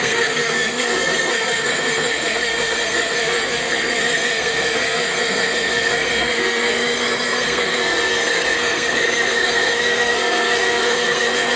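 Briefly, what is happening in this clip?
Compact personal blender's motor running steadily, blending a green vinaigrette in its cup.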